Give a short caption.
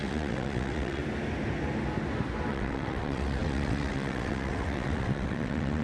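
Steady wash of wind and small waves breaking on a sandy shore, with the low engine hum of road traffic coming and going underneath.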